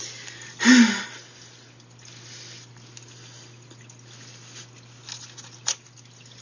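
A steady low hum in a small room, with a short strained grunt and breath from a woman about half a second in as she tugs at a stubborn chin hair with tweezers, and a single sharp click near the end.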